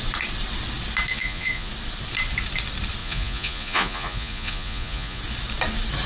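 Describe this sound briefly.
A metal spoon taps and scrapes against a glass bowl and the pan as ginger-garlic paste is knocked off into onions in hot oil.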